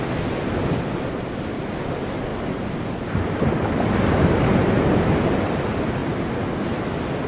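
Sea waves washing in, a steady wash with one wave that swells up about three seconds in and then draws back.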